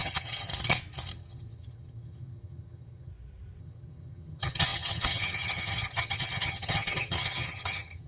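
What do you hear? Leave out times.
Wire-feed (MIG) welder arc crackling and hissing as a hex nut is welded onto a steel threaded rod. There is a brief blip.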